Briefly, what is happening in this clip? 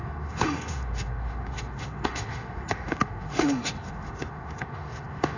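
Tennis ball struck back and forth in a rally.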